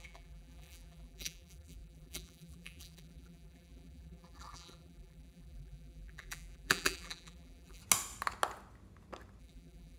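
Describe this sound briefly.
Hands working slime in a glass bowl: scattered short squishes, clicks and crackles as blobs of slime and clay are pressed into glittery slime and its beads.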